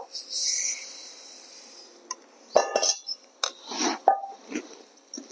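Roasted rice grains poured into hot jaggery syrup in an iron kadhai with a hiss, then a steel spatula scraping and knocking against the pan as the rice is stirred through, several sharp strokes in the second half.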